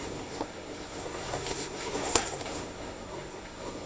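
A few faint clicks and taps from hands pressing and positioning a small receiver on a test board, over a steady background hum.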